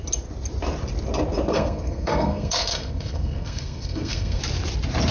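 Keys jangling and metal clinking on the locking fuel tank cap of a JCB backhoe loader as it is unlocked and taken off: a few short, sharp clinks over a low, steady rumble.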